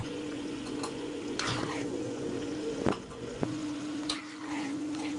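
Soaked chana dal (split Bengal gram) deep-frying in hot ghee, a steady sizzle, with two clicks of a steel ladle against the pot about three seconds in. A steady low hum runs beneath it.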